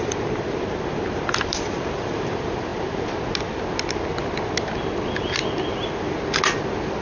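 Small sharp metallic clicks from handling an Umarex Beretta 92FS CO2 pellet pistol as its rotary pellet magazine is fitted: a quick pair of clicks, several lighter ticks, and one louder snap near the end.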